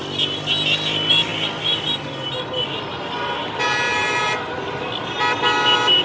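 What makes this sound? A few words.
car horn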